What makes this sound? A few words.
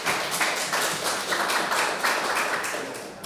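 applause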